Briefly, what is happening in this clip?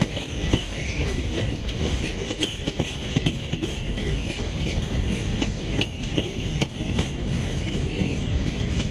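Long freight train of covered hoppers and tank cars rolling past: a steady rumble of steel wheels on the rails, with frequent irregular clicks and clanks.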